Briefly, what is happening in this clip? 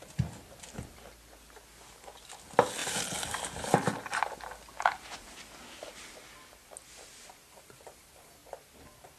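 Lop-eared pet rabbit eating from a plastic food bowl: quick crunching chews with small clicks, and three louder bursts of rustling and knocking against the bowl.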